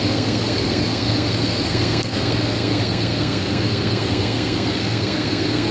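Steady mechanical hum of factory machinery, with a constant high whine over a low drone. A single short click comes a little over two seconds in.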